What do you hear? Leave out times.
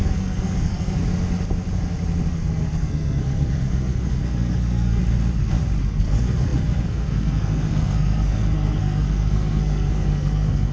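Sport motorcycle engine heard from on board, running steadily at low road speed.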